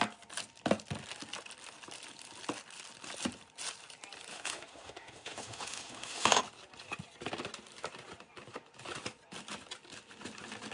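Cardboard and paper packaging inserts and plastic bags rustling and crinkling as hands dig through a small parts box, in irregular crackles, with one louder crackle about six and a half seconds in.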